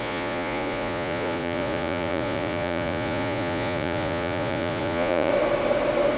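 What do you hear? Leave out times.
TIG welding on exhaust pipe sections.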